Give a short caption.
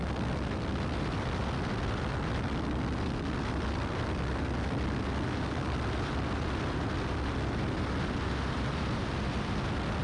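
Beechcraft B35 Bonanza's flat-six piston engine and propeller running steadily in flight: a constant, loud, low-heavy drone that does not change.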